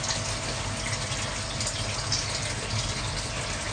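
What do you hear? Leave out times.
Water pouring into a koi tank from a filter return, a steady splashing with small drips and plops over a low, steady hum.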